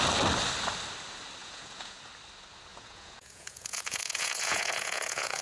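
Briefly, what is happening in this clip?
A large poplar tree falling.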